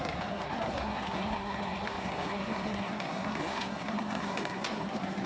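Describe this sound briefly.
RK37 compact tractor's diesel engine running steadily under load while its PTO-driven brush hog (rotary cutter) mows through weeds and brush.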